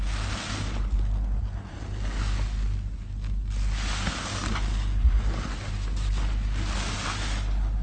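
Sponges soaked in soapy water squelching and sloshing as they are squeezed and rinsed in a plastic tub, the foamy hiss swelling with each squeeze every second or two.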